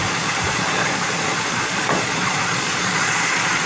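Steady hiss of a large pot of salted water heating almost to the boil, being stirred with a spatula, with one light tap of the spatula against the pot about halfway through.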